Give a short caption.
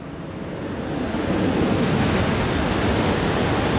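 Tohoku Shinkansen Hayate train running through the station at high speed without stopping.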